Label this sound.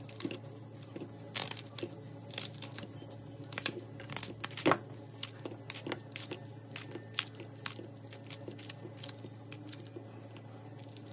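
kitchen scissors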